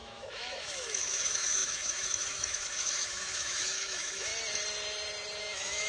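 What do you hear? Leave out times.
Electric motors of a radio-controlled tracked excavator whining as the boom, arm and bucket move, stopping and starting with each movement and sliding up and down in pitch.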